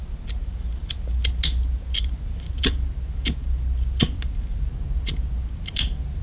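Sharp metallic clicks from a vintage Ronson De-Light Junior Sport automatic petrol lighter being handled and worked at its top. About a dozen clicks come at irregular intervals, some much louder than others.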